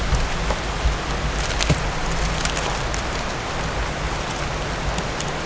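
Steady rushing wind noise on the microphone, with a few faint small clicks and rustles as a screw on a flintlock's lock is worked with a turnscrew.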